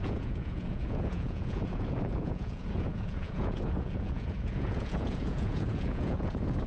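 Running noise of a hybrid pit bike on the move, with heavy wind buffeting on the microphone.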